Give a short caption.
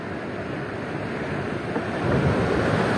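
Sea surf washing on the shore.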